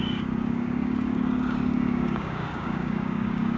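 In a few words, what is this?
humming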